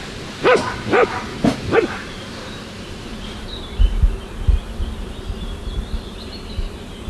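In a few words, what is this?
dog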